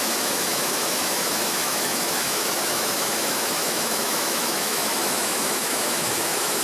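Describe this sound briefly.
A steady, unchanging rush of running water, like a waterfall or stream.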